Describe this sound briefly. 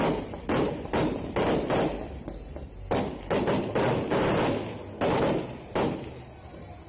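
Aerial fireworks bursting in rapid, near-continuous bangs and crackles.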